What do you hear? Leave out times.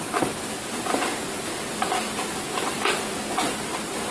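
Match Attax football trading cards being flicked through by hand, one card slid off the stack after another.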